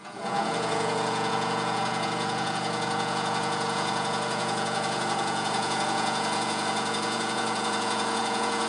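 Benchtop bandsaw starting up about half a second in, then running steadily with an even motor hum. The sound cuts off suddenly near the end.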